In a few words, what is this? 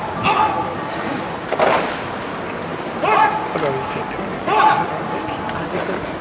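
calls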